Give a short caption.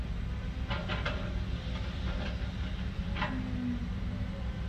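Heavy earthmoving machinery at work: a steady low engine rumble with irregular knocks and clanks of rock against steel.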